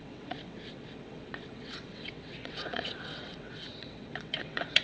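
Liquid soap being stirred with a small plastic stirrer in a plastic measuring jug, the stirrer clicking and tapping against the jug. A few light clicks at first, then a quick run of sharp clicks near the end.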